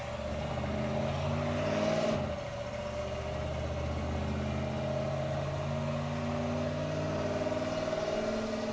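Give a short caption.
Dodge D100 pickup's engine, heard inside the cab, accelerating as the truck pulls out onto the road.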